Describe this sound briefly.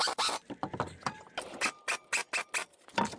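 Irregular metallic clanks, clicks and scraping from hand tools and brake parts as a car's brake caliper and road wheel are refitted, with a few short squeaks.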